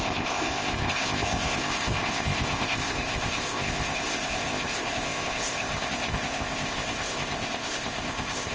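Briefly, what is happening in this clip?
Drill-powered drum drain auger running steadily, its cable turning inside a kitchen sink drain line plugged with grease.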